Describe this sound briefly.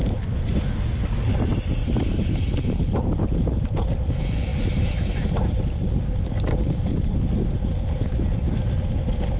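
Wind buffeting the microphone: a loud, steady low rumble, with scattered faint clicks and a faint steady hum.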